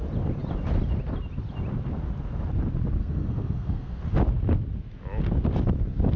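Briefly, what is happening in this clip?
Wind buffeting the microphone: a steady, gusty low rumble.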